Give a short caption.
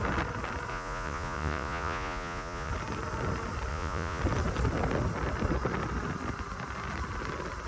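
Electric dirt bike's motor whining as it is ridden, its pitch sinking and rising slowly with speed, over a steady rushing hiss and low wind rumble.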